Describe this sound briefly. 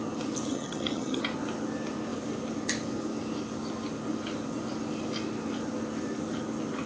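A person chewing a mouthful of burger, faint and mostly closed-mouthed, with scattered small wet mouth clicks. A steady low hum sits underneath.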